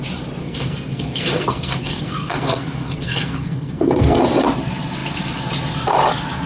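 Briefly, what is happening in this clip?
Kitchen tap running water into a container, with several sharp clinks and knocks of dishes and utensils.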